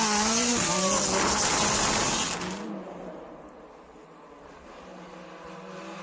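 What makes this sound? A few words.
rally car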